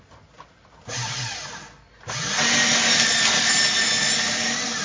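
Electric paper shredder running as it pulls in and shreds a sheet of paper, starting a little over two seconds in with a steady whirring hum.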